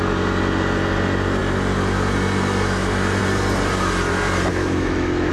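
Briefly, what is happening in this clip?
ATV engine running under way, its pitch climbing and falling several times as the throttle is opened and eased.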